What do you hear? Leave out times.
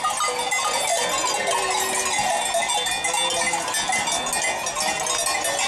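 Bells on a large sheep flock clanking unevenly as the animals walk, with sheep bleating here and there.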